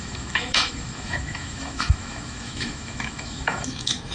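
A few sharp clicks and light taps of plastic motorcycle fairing parts and wiring being handled as the headlight assembly and front cowl are taken apart, with one dull thump about two seconds in.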